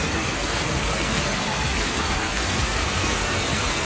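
Steady rush of water streaming down a water slide's flume and splashing out into the run-out.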